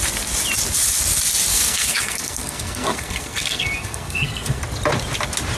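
A dog moving through leafy ground cover, the leaves rustling in scattered short crackles as it steps and sniffs. A few short bird chirps come about three and a half seconds in.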